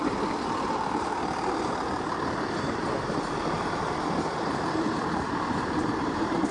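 Class 158 Express Sprinter diesel multiple unit passing close by, its underfloor diesel engines and running gear giving a loud, steady drone.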